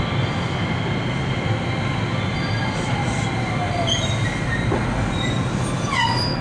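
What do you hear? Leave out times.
JR West 227 series electric train braking to a stop at the platform.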